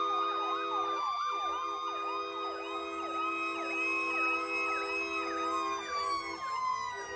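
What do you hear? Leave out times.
Several fire truck sirens sounding at once: slow rising-and-falling wails overlaid with fast warbling sweeps.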